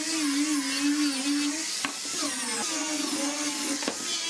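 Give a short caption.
Small angle grinder fitted with a sanding disc, running at high speed and sanding wooden boards. Its whine dips and recovers in pitch again and again as the disc is pressed into the wood, over a steady gritty hiss of abrasion.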